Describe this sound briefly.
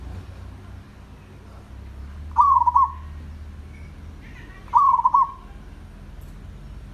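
Zebra dove cooing.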